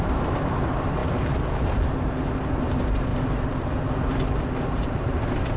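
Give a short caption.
AMC 150 2.5-litre four-cylinder engine with a Weber 38/38 carburetor, running hard with a strong, steady note.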